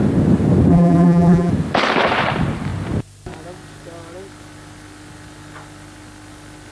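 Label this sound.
shotgun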